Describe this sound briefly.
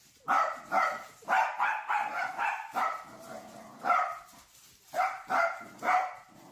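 Small terriers play-barking while tugging at a pole toy: rapid runs of short, sharp barks with brief pauses between the runs.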